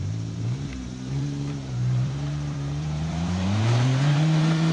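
Suzuki Jimny engine revving under load on a steep dirt climb. The revs waver at first, then rise steadily and climb sharply about four seconds in, holding high and getting louder near the end.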